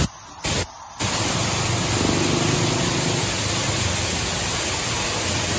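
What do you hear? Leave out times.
Steady rushing splash of a small waterfall pouring into a pond, cutting out briefly a few times.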